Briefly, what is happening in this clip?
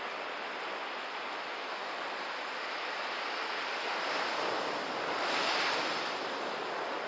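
Sea surf on a sandy beach: small waves breaking and washing up over the sand in a steady rush.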